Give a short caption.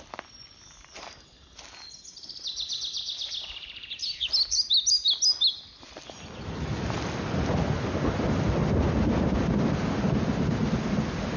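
Songbirds chirping and trilling, with quiet gaps between.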